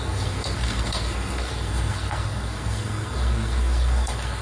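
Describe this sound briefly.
Small scattered clicks and ticks of a hand screwdriver and screws being worked into the plastic-and-metal chassis of a Panasonic PT-AE700E projector, with a low steady hum underneath.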